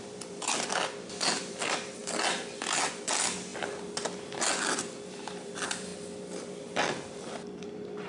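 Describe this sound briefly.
Table knife scraping cream cheese out of a plastic tub and spreading it on a bagel.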